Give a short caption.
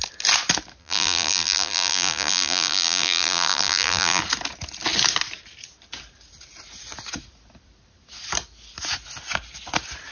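A Pokémon Vivid Voltage booster pack's foil wrapper being torn open.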